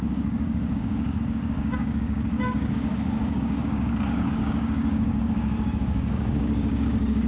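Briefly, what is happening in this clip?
CFMOTO 450SR parallel-twin engine on the move.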